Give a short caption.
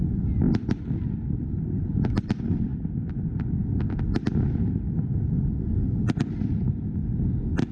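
Aerial fireworks.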